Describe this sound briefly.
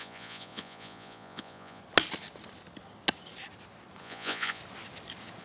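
Machete blade chopping into and splitting a dry wooden stick held on a stump: a long series of sharp, irregular chops, single strikes alternating with runs of several quick strokes.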